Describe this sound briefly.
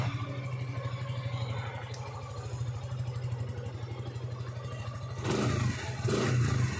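Suzuki Gixxer SF 155's single-cylinder engine idling steadily through its stock dual-outlet muffler.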